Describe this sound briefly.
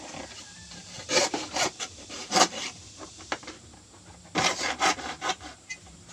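Hacksaw cutting through orange PVC pipe in rapid back-and-forth strokes.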